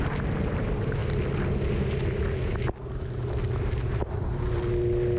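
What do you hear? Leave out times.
Sport motorcycle engine running at cruising speed.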